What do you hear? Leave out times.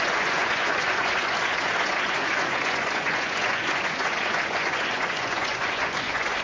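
A large crowd applauding continuously.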